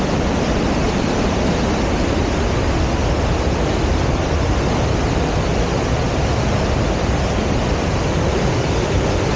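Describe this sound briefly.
Steady rushing of a mountain creek and its waterfall in a narrow rock gorge, an even, unbroken wash of water noise.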